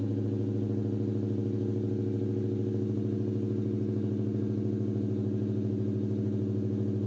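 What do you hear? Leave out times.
2003 Mustang SVT Cobra's supercharged 4.6-litre V8, exhausting through long-tube headers, an off-road X-pipe and Flowmaster mufflers, cold-started.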